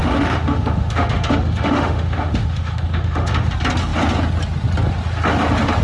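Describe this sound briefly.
Heavy diesel engine of earthmoving machinery running with a steady low drone, with irregular clattering and crunching over it.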